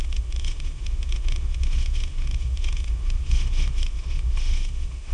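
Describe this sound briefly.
Off-road 4x4 driving on a rough trail.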